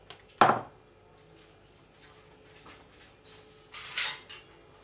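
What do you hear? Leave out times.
A porcelain mixing bowl and utensils handled on a granite kitchen counter.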